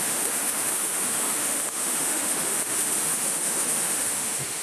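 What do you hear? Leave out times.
Small forest stream running with a steady, even rush of water.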